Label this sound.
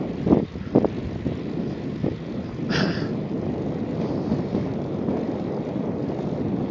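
wind noise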